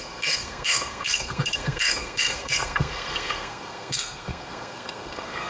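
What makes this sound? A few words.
ratchet wrench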